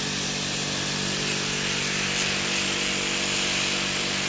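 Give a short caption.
Pressure washer running steadily: a constant motor hum under the hiss of the water jet hitting clay roof tiles.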